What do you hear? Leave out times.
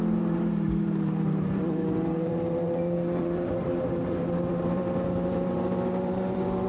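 Sport bike's engine running under way at road speed, over a steady rush of wind.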